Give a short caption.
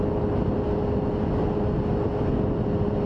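FMS P-51 Mustang 1450mm electric RC plane in flight, heard from on board: a steady high whine from the motor and propeller over heavy wind noise on the microphone.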